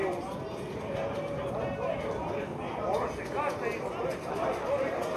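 Voices talking and calling out, several overlapping and not clearly worded.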